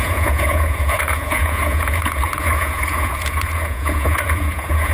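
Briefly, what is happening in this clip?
Wind buffeting the microphone and water rushing and splashing along the hull of a sailing catamaran under way, with a strong low rumble.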